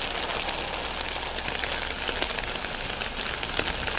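A fire engine running steadily, a constant low rumble under an even hiss.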